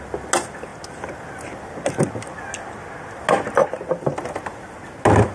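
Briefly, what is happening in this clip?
Metal serving spoon knocking and scraping against a metal cooking pot and a china plate while food is dished out.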